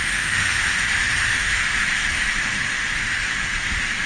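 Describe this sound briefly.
A refrigeration condensing unit running steadily: a Copeland semi-hermetic compressor and its condenser fans, a constant hum and hiss.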